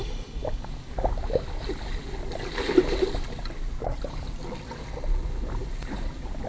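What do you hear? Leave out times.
Water heard from just below the surface.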